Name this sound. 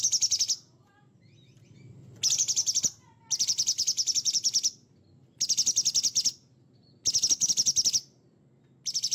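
leafbird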